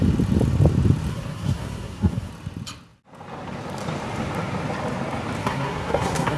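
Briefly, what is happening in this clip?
Irregular low rumbling, like wind buffeting the microphone, over a faint engine running.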